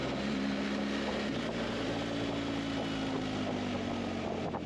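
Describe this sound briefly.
Motorcycle engine running on the move.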